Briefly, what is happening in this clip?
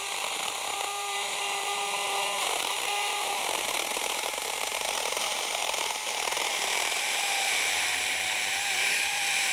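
Battery-powered chainsaw, fed from a backpack battery, running steadily as it rips lengthwise through an old grapevine's trunk and arms.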